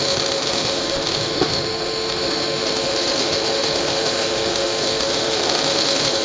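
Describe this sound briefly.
Vacmaster vacuum cleaner running steadily with a dense, continuous rattling crackle as sequins and confetti are sucked up through its hose and wand.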